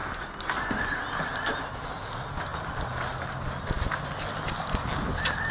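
Irregular knocks and clicks from a small action camera being handled and moved about, heard through its own microphone, over a steady background with a faint high whine coming and going.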